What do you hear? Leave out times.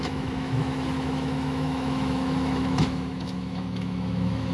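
Bobcat skid-steer loader's diesel engine running steadily nearby.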